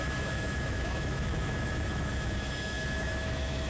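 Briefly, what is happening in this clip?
Helicopter engine and rotor running, heard loud from inside the cabin: a heavy low drone with a steady high whine over it.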